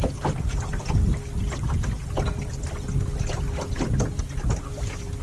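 Wind buffeting the microphone and water slapping irregularly against the bow of a small dinghy under way, with a faint steady hum from a Bison electric outboard motor running underneath.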